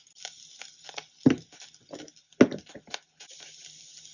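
Spice shakers being shaken over a nonstick pan of vegan chicken strips. There are several sharp knocks, two of them loud, and a steady sprinkling hiss near the end.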